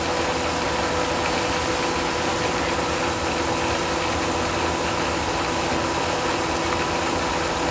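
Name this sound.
hum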